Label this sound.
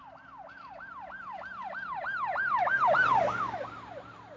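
siren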